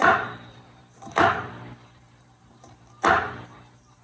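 Chef's knife slicing through a peeled onion and striking a bamboo cutting board three times, a second or two apart.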